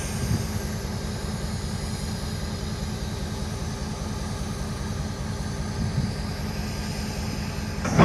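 A train of empty freight wagons rolling steadily past at close range: the continuous rumble of the wagons' wheels running over the rails.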